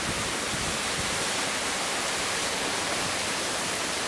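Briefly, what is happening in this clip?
Heavy rain falling steadily in a strong wind, an even hiss with no breaks.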